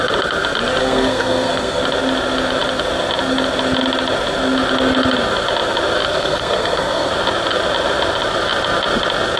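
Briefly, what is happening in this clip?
Electric motor and propeller of a 60-inch Extreme Flight Edge 540 aerobatic RC plane buzzing as it flies, with a low hum that comes and goes as the throttle changes and scattered crackles.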